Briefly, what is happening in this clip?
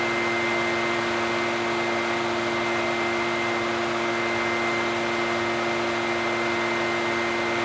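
Echo backpack leaf blower's two-stroke engine running at a steady speed, with a constant whine over the rush of air from the fan.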